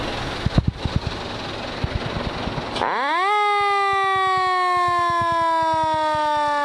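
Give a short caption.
A steady rushing noise.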